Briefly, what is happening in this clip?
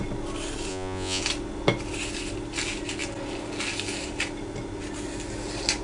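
Metal vegetable corer scraping out the inside of a zucchini, faint.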